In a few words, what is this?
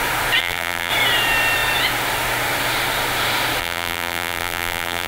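squirrel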